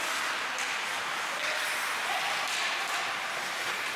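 Ice hockey play in an indoor rink: skates scraping on the ice with a few sharp clacks of sticks and puck, about a second apart.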